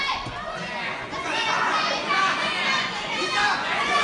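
Spectators shouting and calling out, many young voices overlapping with no single speaker standing out.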